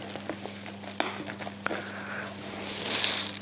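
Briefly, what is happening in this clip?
Hands working at a taped cardboard parcel: packing tape and cardboard rustling and scraping, with a few sharp snaps and clicks.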